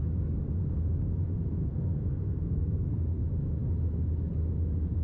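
Airbus A320-232 airliner in flight, heard inside the cabin at a window seat over the wing: a steady, deep drone of its IAE V2500 turbofan engines and the airflow over the fuselage.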